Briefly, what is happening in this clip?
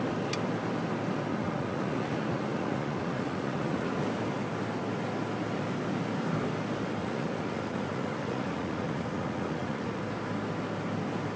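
Steady drone of motorway traffic, engine and tyre noise on a wet road. Late on, a vehicle horn gives a short double toot, the loudest sound.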